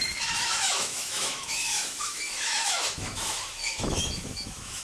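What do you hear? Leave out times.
Entrance doors squealing on their hinges as they are pushed open, in several drawn-out, falling squeals.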